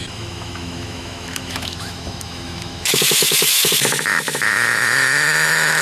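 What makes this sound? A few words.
RC car engine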